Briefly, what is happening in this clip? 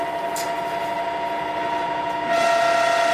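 Lathe running an automatic thread-cutting cycle on a 3-inch NPT taper pipe thread.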